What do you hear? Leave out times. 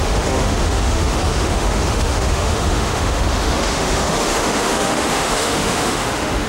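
Ocean surf breaking on a beach.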